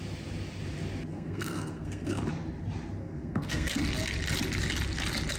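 Carbonated lemonade fizzing over crushed ice in glasses: a dense, irregular crackle of tiny pops and clicks that starts about a second in and grows louder about three and a half seconds in.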